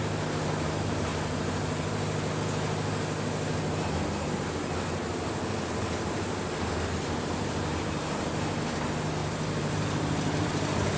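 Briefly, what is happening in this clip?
PNB-675B concrete mixer with hopper and hoist running steadily under power, its drive and mixing drum turning.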